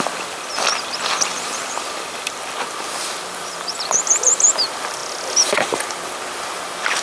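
Small birds chirping, with a quick run of high chirps about four seconds in, over a few sharp clicks, the loudest near six seconds.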